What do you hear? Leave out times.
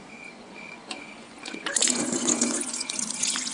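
Three sharp knocks over a cricket's steady chirping. A pause.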